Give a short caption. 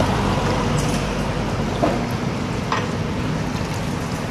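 Steady low rumble of background traffic.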